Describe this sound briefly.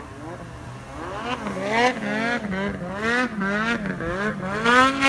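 Snowmobile engines revving hard.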